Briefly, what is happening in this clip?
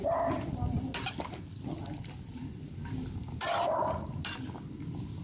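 Beef liver, bell pepper, chive flowers and onion stir-frying in hot oil: a steady sizzle.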